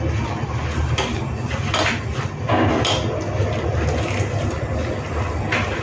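Hands mixing and kneading wheat-flour dough with jaggery water in a steel bowl, faint, with a few sharp clinks against the steel about one and a half, two and a half and five and a half seconds in.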